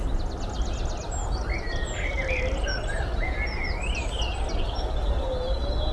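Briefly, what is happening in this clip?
Countryside ambience: small birds chirping and singing on and off over a steady low rumble.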